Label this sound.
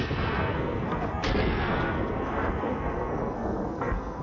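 gunshot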